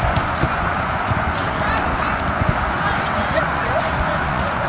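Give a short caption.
Open-field ambience: low, irregular wind buffeting on the phone microphone, with faint distant voices of players across the pitch.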